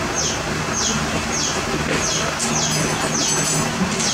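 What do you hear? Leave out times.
A bird calling over and over.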